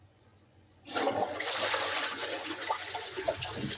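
A loud rush of water that starts suddenly about a second in and keeps running steadily.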